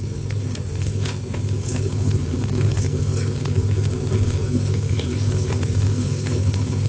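Prawns and Malabar spinach (pui shaak) stems frying in a steel pan, sizzling with scattered crackling pops over a steady low hum.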